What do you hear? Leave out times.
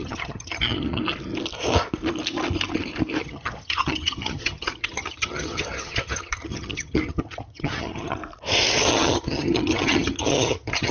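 Close-miked eating sounds: a person chewing and crunching mouthfuls of ramyeon and kimchi, a dense run of irregular crunches, bites and wet mouth sounds.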